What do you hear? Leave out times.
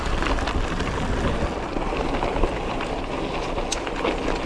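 Polygon Syncline C2 carbon hardtail mountain bike riding down a dirt trail: a steady rush of knobby tyres rolling over dirt and leaves, with scattered clicks and knocks as the bike and its suspension fork rattle over bumps.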